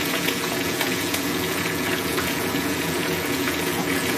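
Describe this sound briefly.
Frozen French fries deep-frying in hot oil in a kadai: a steady bubbling sizzle.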